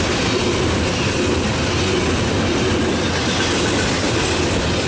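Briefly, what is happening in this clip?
Double-stack intermodal container train passing at close range: the steady rumble and rattle of its well cars' wheels on the rails, with a faint high wheel squeal coming and going.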